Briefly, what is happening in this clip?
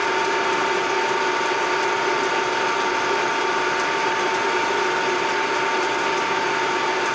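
Farm tractor running at road speed, heard from inside its cab: steady engine and drivetrain noise with a constant whine held at one pitch.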